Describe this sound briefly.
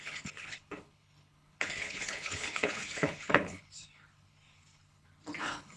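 Wire whisk beating a thin flour-and-starch batter in a bowl, a brisk wet scraping swish.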